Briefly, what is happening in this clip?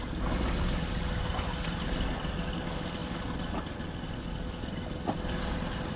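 Wind rumbling on the microphone over the steady drone of a boat engine, with a faint constant hum.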